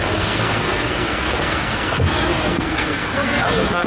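Steady wind noise on the microphone, with faint voices in the background.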